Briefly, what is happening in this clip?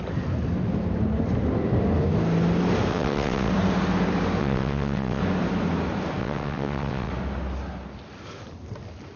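Boat's outboard motor running under way with wind and water noise.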